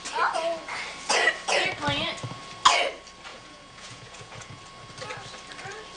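Short vocal sounds and babble from a young child, a few brief cries in the first three seconds, the sharpest about three seconds in, then quieter.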